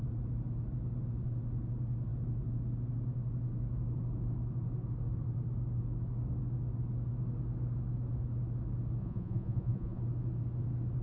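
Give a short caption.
Fiat Strada's 1.4-litre four-cylinder engine running steadily at highway cruise, heard from inside the cabin as a constant low drone mixed with tyre and road noise.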